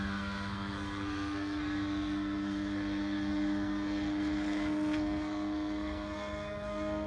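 Model tow plane's engine and propeller giving a steady drone as it climbs away under load, towing a large model glider on aerotow.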